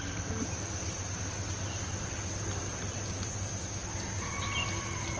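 Rural outdoor ambience: a steady high insect drone with short high chirps repeating about every half second, over a low hum.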